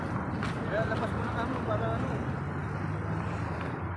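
Steady outdoor street ambience: traffic noise from a nearby road, with brief snatches of voices in the first half.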